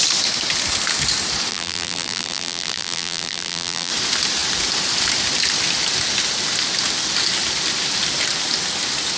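Torrential rain mixed with hail pelting a flooded block-paved driveway and road: a dense, steady hiss with frequent sharp ticks of individual impacts.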